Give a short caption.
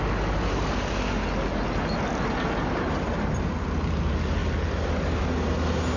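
Heavy diesel trucks driving past on a road: a steady low engine drone with tyre and traffic noise.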